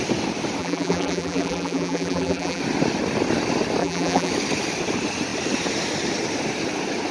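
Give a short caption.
Ocean surf breaking on a rocky shore: a continuous, steady wash of waves that swells a little now and then.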